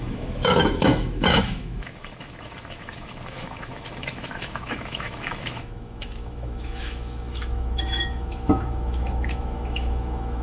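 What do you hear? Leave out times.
Handfuls of raw napa cabbage pressed down into a pot of hot water.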